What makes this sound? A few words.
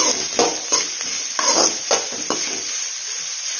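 frying pan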